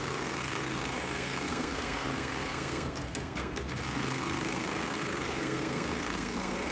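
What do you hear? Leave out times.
Chaocheng computerized pattern sewing machine running fast, stitching around a shoe sole.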